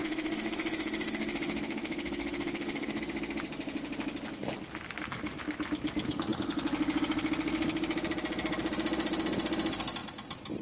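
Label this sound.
van engine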